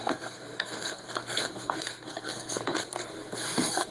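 Hand-rolling cigarettes from loose tobacco in a tray: soft rustling and crinkling, with several scattered light taps and clicks.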